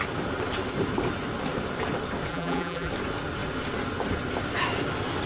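Water boiling in a large stainless-steel stockpot on a gas burner: faint steady bubbling with scattered small pops.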